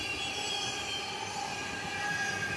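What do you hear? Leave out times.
A long CSX freight train of loaded tank cars rolling past at speed, its steel wheels squealing in several steady high tones over the running noise of the cars.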